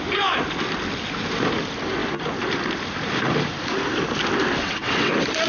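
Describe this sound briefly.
Wind buffeting the microphone over a steady outdoor hiss.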